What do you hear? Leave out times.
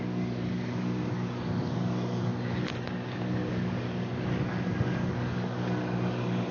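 Gas engine of a pressure-washing rig running at a steady speed with an even hum, and a few faint clicks over it.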